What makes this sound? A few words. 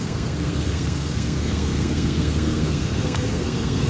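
ambient noise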